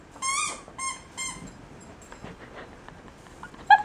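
A dog working her way out from under a towel: short high-pitched squeaks, three close together in the first second and a half and one short, sharper, louder one near the end, over faint rustling of the towel.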